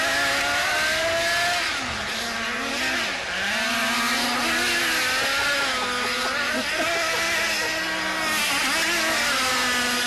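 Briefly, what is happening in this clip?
Two Smartech nitro RC buggies' small glow-fuel engines running at the same time, each revving up and down on its own as the buggies are driven.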